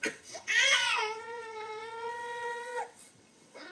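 A baby lets out one long, high-pitched cry that rises at first, holds steady for about two seconds and cuts off suddenly; a couple of short knocks come just before it, and a second cry starts near the end.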